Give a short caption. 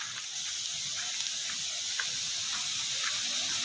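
Water pouring over a small stepped spillway into a pool: a steady rushing hiss that grows gradually louder. Faint short chirps sound now and then over it.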